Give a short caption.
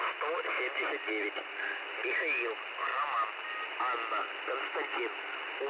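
A Russian voice reading out a coded message, numbers and phonetic-alphabet words such as 'Семён', received on a shortwave radio. The voice is thin and narrow-band, with steady static behind it.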